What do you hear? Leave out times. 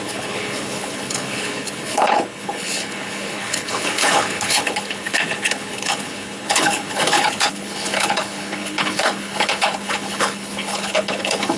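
Metal clicking and tapping from fitting new copper brake pipes into their clips under a Mercedes 180 Ponton and working a wrench on a brake-line union.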